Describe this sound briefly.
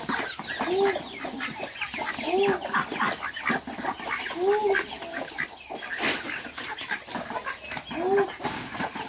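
Chickens clucking.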